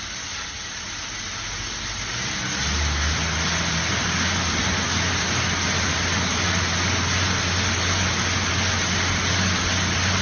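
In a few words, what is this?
air bike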